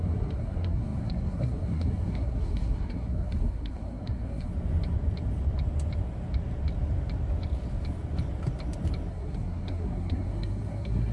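Steady low rumble of road and engine noise inside a moving car's cabin, with the car's turn-signal indicator ticking evenly at about three ticks a second.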